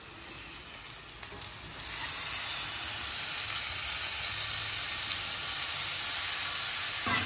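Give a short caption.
Raw chicken pieces sizzling in hot oil with onions and spices in a frying pan.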